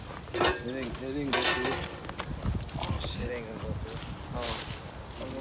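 Indistinct voices of people talking in the background, with a few brief knocks or rustles.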